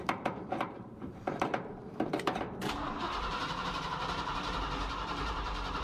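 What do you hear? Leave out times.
1975 Ford F-100's engine being cranked on the starter through a loose, hand-wired ignition switch.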